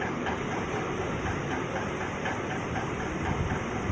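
Steady mechanical background noise with a faint, regular ticking, about three to four ticks a second.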